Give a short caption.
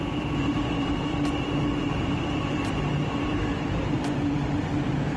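Chennai Metro train running into the platform, its electric drive giving a steady whine over the rumble of the cars rolling past.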